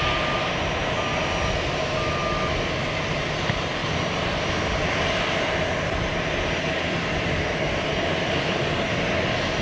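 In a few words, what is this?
jet engine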